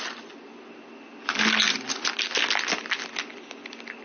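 Clear plastic zip-lock bags of RC car spare parts crinkling as they are handled, loudest in a burst about one and a half seconds in, followed by scattered small crackles.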